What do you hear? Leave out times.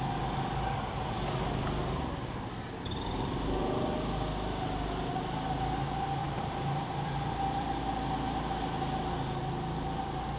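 Go-kart engine running at speed over a rumble of wheels on the track.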